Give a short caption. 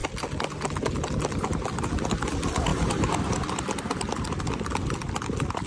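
A ridden horse's hooves striking the paved road in a fast, even clip-clop.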